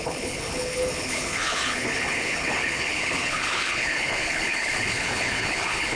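Southern Railway Schools class 4-4-0 steam locomotive No. 926 'Repton' moving slowly past with a steady hiss of escaping steam. Two louder bursts of steam come about two seconds apart.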